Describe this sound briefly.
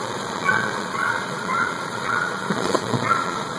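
A man takes a quiet drag on a menthol cigarette.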